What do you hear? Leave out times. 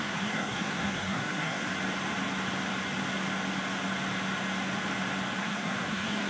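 Steady cabin noise inside a 2006 MCI D4500CL coach bus under way: an even wash of engine and road noise with a steady low hum.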